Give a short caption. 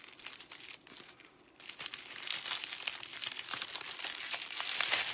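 Shiny foil gift bag crinkling as it is handled and its ribbon untied.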